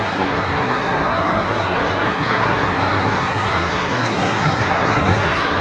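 Steady rushing of road traffic, probably tyres on a wet road, swelling slightly near the end.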